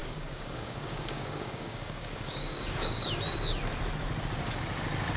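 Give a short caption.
Steady wind rumble on the microphone while moving.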